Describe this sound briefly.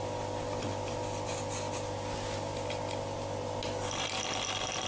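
Bench lapping machine for Bosch common-rail piezo injector valve pins running, a steady hum under a rasping, scraping grind of the pin's sealing seat.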